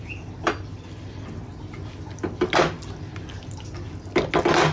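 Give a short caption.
Spatula stirring a thick curry in a metal kadai, with a few short knocks and scrapes against the pan.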